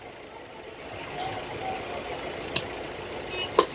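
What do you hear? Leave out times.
A long heavy knife cutting through a large fish and knocking on a wooden log chopping block: about six short, sharp knocks, over a steady background hum.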